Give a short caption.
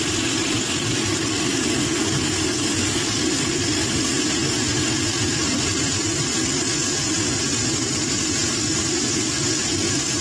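Sliced marinated pork sizzling in hot oil in a nonstick frying pan.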